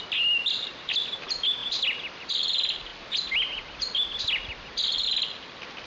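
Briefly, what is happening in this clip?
A bird of prey calling.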